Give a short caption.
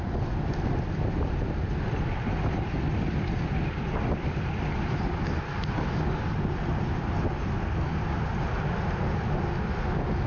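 Wind rushing over a bike-mounted camera's microphone as a road bike rides at racing speed, around 20 to 30 mph. A loud, steady rush that never lets up.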